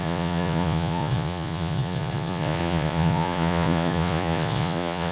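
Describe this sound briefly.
Neato D7 robot vacuum running as it cleans a rug: a steady motor hum with whirring brush and suction noise.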